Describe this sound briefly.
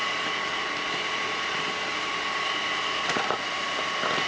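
Steady whirring hum of a small bench fan with a fixed whine, under light clicks and taps from handling an e-bike controller circuit board and soldering tool.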